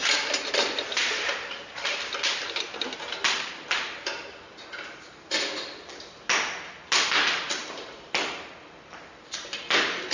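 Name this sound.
knocks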